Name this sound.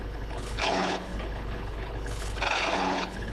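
drill press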